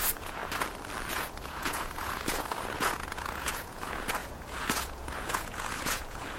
path of seasons, Piramida, Maribor - silvester walk, snow